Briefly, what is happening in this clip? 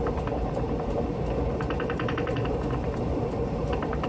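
Heavy stitching machine's motor humming steadily, with several bursts of fast, even rattling as the machine runs to wind thread onto a bobbin on its bobbin winder.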